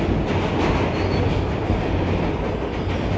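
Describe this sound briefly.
R160A subway car running on the rails, heard from inside the car with the air conditioning off.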